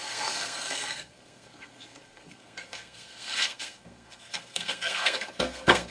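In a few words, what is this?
knife cutting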